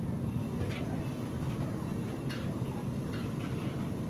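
Steady low roar of a gas burner firing under a kadai of frying jalebis, with a few faint clicks.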